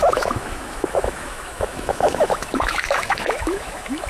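Shallow stream water splashing and gurgling in a rapid scatter of small plops, stirred by wading legs and a hooked fish at the surface close by.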